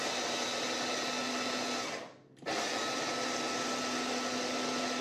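SilverCrest electric mini chopper grinding dry oats into flour: the motor runs steadily, cuts out briefly a little over two seconds in, then runs again for a second burst.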